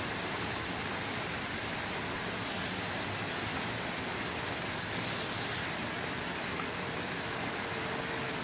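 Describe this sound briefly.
Steady outdoor background hiss.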